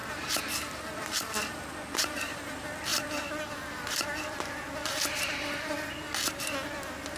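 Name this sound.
knife chopping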